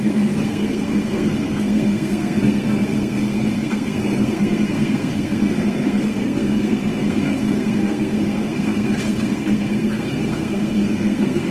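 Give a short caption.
Gas forge burner running with a steady rush.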